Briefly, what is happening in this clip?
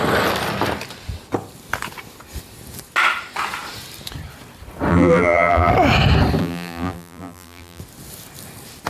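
Handling noise from a QIDI Q1 Pro 3D printer being shifted and turned on a plywood workbench.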